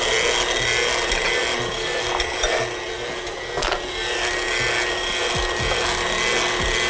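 KitchenAid Ultra Power stand mixer running steadily, beating the cheesecake mixture, with one sharp click about three and a half seconds in.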